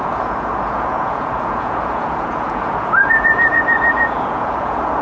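A person whistling, about two and a half seconds in: a short rising note, then a quick run of about eight short notes at one steady pitch. Another rising whistle starts right at the end. Steady background noise runs underneath.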